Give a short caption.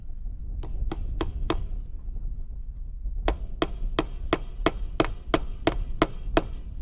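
Fence staples being hammered into a wooden fence post to hold the gate's wire loops: four quick blows.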